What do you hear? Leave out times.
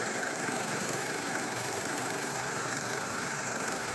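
Small engine of a walk-behind reaper running steadily under load as it mows a standing green crop.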